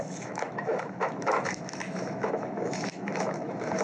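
Plastic courier packaging crinkling and rustling in the hands, with many irregular crackles and clicks as it is handled and pulled at to open it.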